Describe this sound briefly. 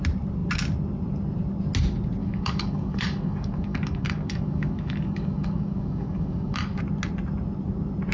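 Small metal parts inside an opened Emtek mortise lock clicking and tapping as they are handled and fitted.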